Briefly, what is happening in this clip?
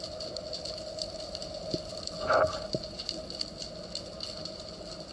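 Underwater ambience heard through a camera housing mounted on a speargun.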